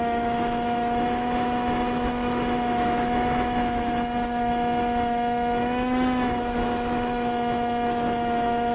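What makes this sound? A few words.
model airplane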